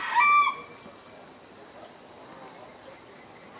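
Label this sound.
rooster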